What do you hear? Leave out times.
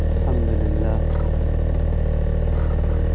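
Small fishing boat's motor running steadily while trolling.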